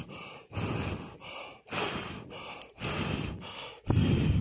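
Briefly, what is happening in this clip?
A person blowing hard on a small wood cooking fire to fan it into flame.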